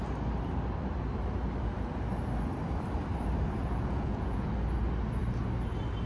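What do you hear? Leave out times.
Steady city street ambience of road traffic passing, with a constant low rumble.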